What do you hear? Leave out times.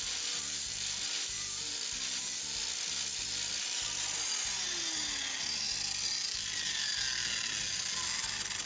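Angle grinder with a flap disc grinding the cutting edge of a steel mulching mower blade held in a vise.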